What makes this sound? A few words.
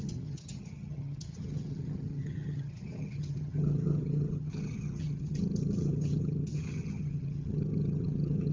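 cat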